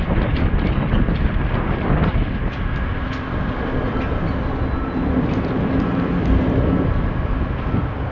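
Riding noise from a bicycle-mounted camera: wind buffeting the microphone over the rumble of the tyres on the alley pavement, with a few sharp clicks.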